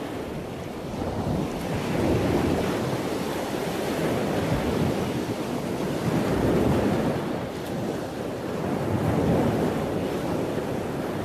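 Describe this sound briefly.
Ocean surf.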